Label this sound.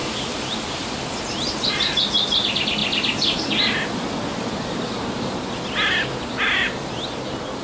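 birds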